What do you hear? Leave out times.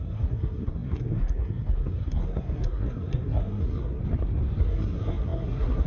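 Heavy wind buffeting a rider-mounted GoPro's microphone as a horse gallops.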